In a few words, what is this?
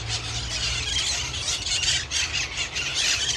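birds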